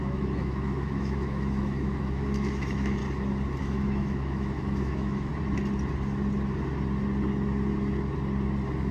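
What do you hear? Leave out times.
Heavy diesel machinery running steadily in a loud, low drone.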